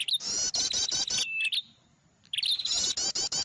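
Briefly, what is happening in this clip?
Prenjak kepala merah (red-headed prenjak) lure call: loud, fast, high-pitched chattering trills in short repeated phrases over a steady high buzzing tone, broken by a few brief pauses.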